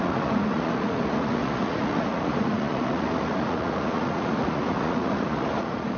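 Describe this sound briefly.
Steady machinery noise of a car ferry, heard on its car deck: a continuous rushing sound with a steady drone beneath it.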